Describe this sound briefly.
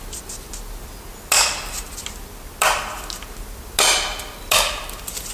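Wood being chopped with a hatchet.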